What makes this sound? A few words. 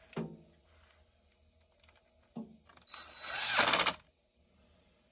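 power drill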